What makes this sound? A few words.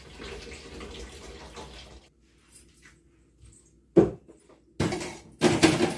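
kitchen sink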